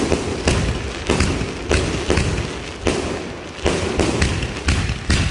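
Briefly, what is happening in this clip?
A 66-shot 'Rooster Turns Colors' consumer firework cake firing, a rapid string of launch thumps and aerial breaks cracking overhead.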